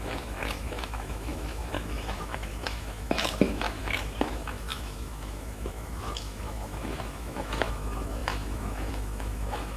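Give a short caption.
Close-miked chewing and crunching as a person eats a batter-fried chili and raw red onion slices.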